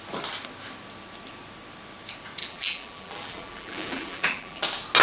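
Hand-sewing with needle and thread through a small cotton bow tie: a few faint ticks and brief rasps of thread being drawn through the fabric, then a louder half-second rasp near the end.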